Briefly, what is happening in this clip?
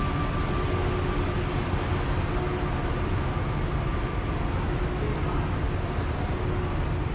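Steady engine and road noise inside a moving shuttle bus, heavy in the low end.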